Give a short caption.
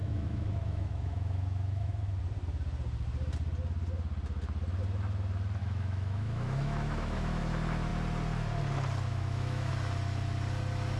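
Polaris General XP 1000 side-by-side's parallel-twin engine running as it drives slowly, heard from the cab. Its pitch shifts with speed.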